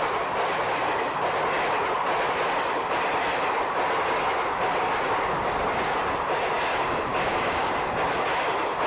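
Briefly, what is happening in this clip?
Express passenger train hauled by a WAP7 electric locomotive passing through a station at speed.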